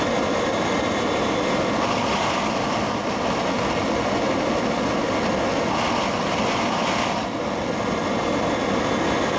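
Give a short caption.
Electric jet engine's centrifugal compressor, driven by a 5.3 kW brushless motor.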